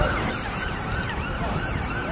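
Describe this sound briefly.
An emergency vehicle's siren sounding over road noise, in a fast warbling yelp for most of the time.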